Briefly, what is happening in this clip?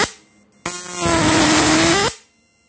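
High-voltage arc from a homemade 12 V electric fishing inverter, its output wires drawn against a steel adjustable wrench.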